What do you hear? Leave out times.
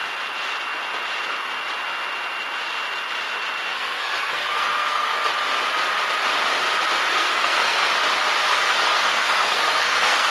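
Electric motor and pusher propeller of a Bixler foam RC plane in flight, heard through its onboard camera: a thin steady motor whine over heavy air rush.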